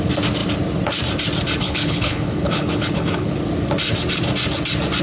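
A coin scratching the coating off a paper scratch-off lottery ticket in quick rasping strokes. There are two spells of scratching, one starting about a second in and one about four seconds in.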